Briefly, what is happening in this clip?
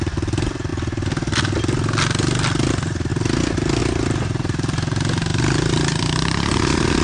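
Pit bike engine running steadily on a dirt trail, its revs rising and falling with the throttle.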